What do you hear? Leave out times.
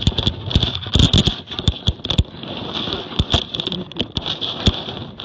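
Automatic car wash heard from inside the car: a steady spray hiss with many irregular sharp slaps of the washer's hanging cloth strips and water against the body and glass.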